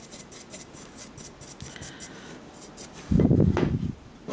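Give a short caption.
Paintbrush bristles scrubbing in quick, rasping strokes during dry-brushing of a small model terrain wall, in two spells of scratchy brushing. Scattered knocks and taps of the pieces being handled.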